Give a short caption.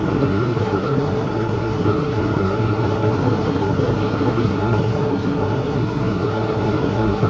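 Siemens/Matra VAL 208 rubber-tyred metro train running through a tunnel: a loud steady rolling noise with a whine of several held tones.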